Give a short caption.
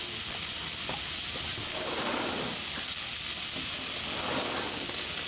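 Steak sizzling steadily on a flat-top griddle, a continuous high frying hiss as the crust builds over low heat.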